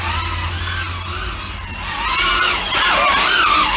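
Happymodel Mobula 8 micro FPV drone in flight, its small brushless motors and propellers whining and wavering in pitch with the throttle, rising higher and louder about three seconds in.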